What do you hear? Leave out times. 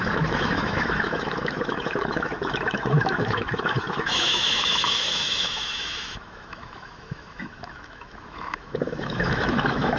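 Scuba diver breathing through a regulator, heard underwater.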